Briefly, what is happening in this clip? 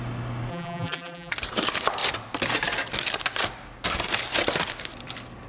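Crinkling, rustling handling sounds in repeated short bursts.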